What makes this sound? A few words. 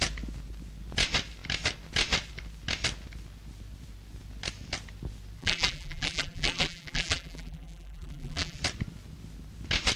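clicks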